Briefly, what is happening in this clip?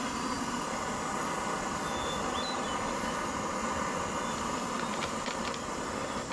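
Gas canister camp stove burning steadily under a pot of water, heating it to the boil.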